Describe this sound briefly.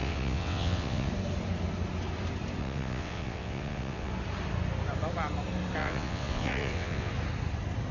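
Road traffic: a steady low rumble of passing vehicles.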